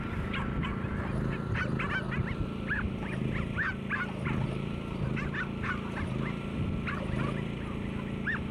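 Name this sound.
dog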